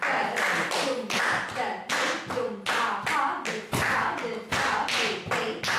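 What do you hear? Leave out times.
Rapid rhythmic recitation of Bharatanatyam sollukattu syllables, continuous through the passage, over a quick run of sharp percussive slaps in time. The slaps come from bare feet stamping on a tiled floor.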